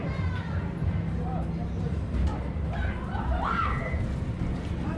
297 Queen St, Auckland 1010, New Zealand
A common typical Auckland arcade in New Zealand bustling with the life of children on holiday.
28 September 2010, ~13:00